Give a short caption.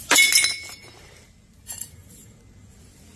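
Steel exhaust pipe sections clinking against each other and the concrete floor as they are handled.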